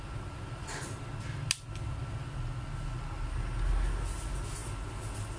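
Steady low background rumble with handling noise from a phone's plastic housing being pried apart: faint ticks, then one sharp plastic click about one and a half seconds in as a clip snaps free.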